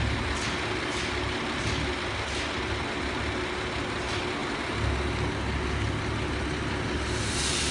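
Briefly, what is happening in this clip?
KiHa 75 diesel railcar engine idling with a steady low hum.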